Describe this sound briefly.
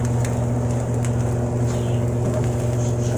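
Plastic spoon stirring roasted corn kernels in a frying pan: soft scraping and rattling of the kernels against the pan.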